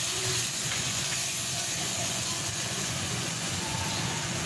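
Chopped tomatoes with water cooking down in a steel pot on a gas burner, sizzling and bubbling with a steady hiss.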